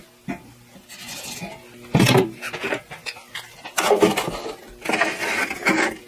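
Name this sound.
jigsaw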